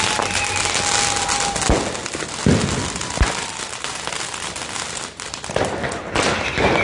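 Street fireworks going off. A spark fountain gives a steady crackling hiss, with five sharp firecracker bangs, the loudest about one and a half and three seconds in. There is one long thin whistle at the start and a falling whistle near the end.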